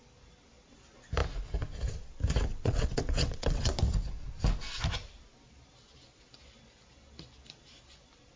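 Plastic nozzle cap screwed onto a soft plastic squeeze bottle: a dense run of rasping clicks and rubbing from the threads, starting about a second in and lasting about four seconds, followed by a few faint taps from handling the bottle.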